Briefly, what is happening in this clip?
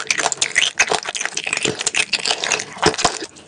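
Close-miked wet chewing, sucking and smacking while eating spicy marinated raw crab.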